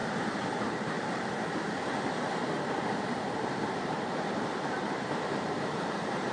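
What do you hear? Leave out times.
Steady running noise of a train moving along the track at speed, heard from aboard the train.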